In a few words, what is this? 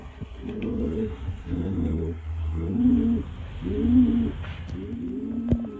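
pigeon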